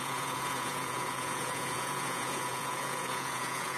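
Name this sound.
blender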